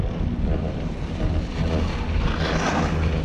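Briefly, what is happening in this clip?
1986 Doppelmayr detachable quad chairlift running: a steady low hum from the haul rope and chairs passing over the tower sheaves.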